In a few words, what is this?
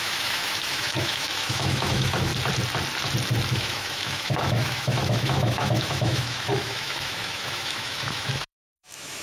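frying food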